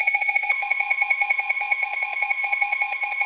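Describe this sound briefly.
SAME weather alert radio sounding its warning alarm as a fast, loud pulsing beep.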